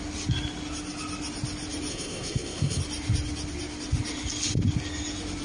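Colored pencil strokes on paper as a coloring page is shaded, quiet, with a few light taps and knocks; the loudest knock comes about four and a half seconds in.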